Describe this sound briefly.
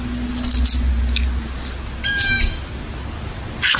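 An animal calling, short high calls repeated about a dozen times at irregular gaps, with a few sharp clicks or rustles among them.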